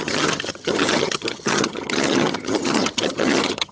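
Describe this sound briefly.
The deflated PackLite inflatable kayak's polyester hull fabric rustles and crinkles as it is rolled and folded by hand.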